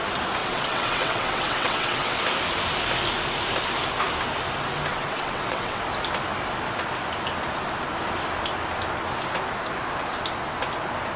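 Rain falling steadily: an even hiss with scattered sharp ticks of single drops striking.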